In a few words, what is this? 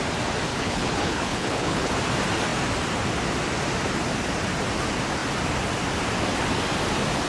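ocean waves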